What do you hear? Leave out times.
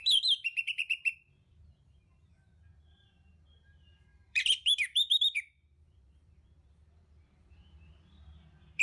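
Orange-headed thrush singing.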